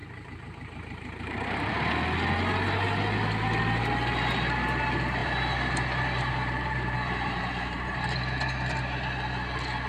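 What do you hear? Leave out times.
Iseki NT548F tractor's diesel engine running with its rear rotary tiller and bed-forming plates churning through grassy soil.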